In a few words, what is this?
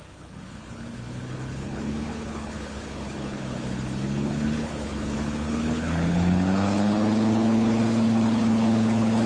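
off-road truck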